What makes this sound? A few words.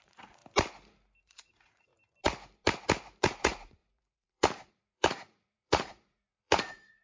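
pistol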